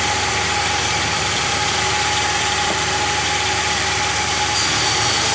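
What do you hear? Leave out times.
Power saw running and cutting thin wooden strips for moulding, with a steady motor whine under the cutting noise.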